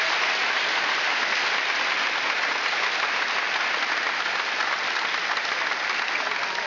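Audience applauding steadily, with voices mixed in, beginning to die down near the end.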